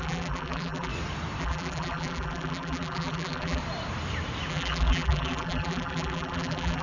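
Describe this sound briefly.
Outdoor ambience: a steady low rumble.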